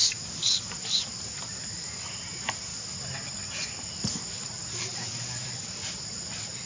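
Steady high-pitched chorus of insects, a continuous drone, with a few short high chirps in the first second or so.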